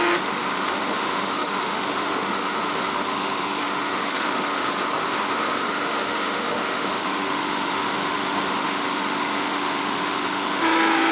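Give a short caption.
Bass boat's outboard motor running at a steady, even pitch.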